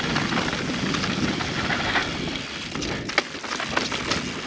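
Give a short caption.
Transition Spire mountain bike riding a dirt trail: a continuous rush of tyre and trail noise, full of small knocks and rattles from the bike going over the ground.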